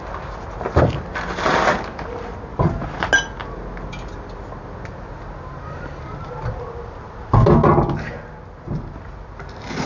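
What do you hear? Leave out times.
Front alloy wheel being refitted to a BMW E46's hub: scattered metallic clinks and knocks as the wheel bolts are threaded in and run down with a wrench.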